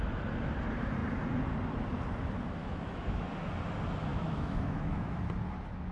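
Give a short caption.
Cars passing on the road beside a moving bicycle, their tyre and engine noise mixed with wind rushing over the camera microphone as the bike rolls along.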